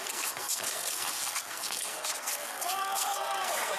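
A BMX bike clattering over paving, with a run of sharp clicks and knocks in the first two seconds. From about three seconds in, several people whoop and shout, cheering a landed trick.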